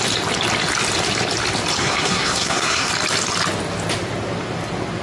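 Water poured in a steady stream into a hot kadai of mutton curry, stopping about three and a half seconds in.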